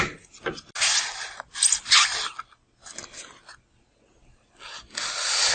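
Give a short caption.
Knife blade cutting through a glued layered model blank: a series of short scraping strokes with pauses between them.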